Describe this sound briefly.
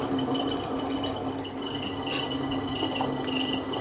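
Table-top wet grinder running, its stone rollers grinding soaked urad dal into thick batter in the spinning steel drum. A steady hum, with a high tone that comes and goes in pulses.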